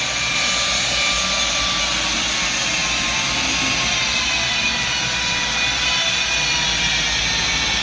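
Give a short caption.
A motor running steadily with a high whine whose pitch drifts slightly up and down.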